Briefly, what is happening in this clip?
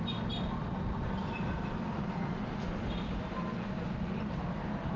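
Steady rumble and rattle of an open rickshaw rolling along a wet road, with a low motor hum.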